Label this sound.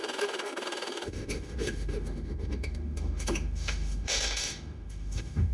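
saw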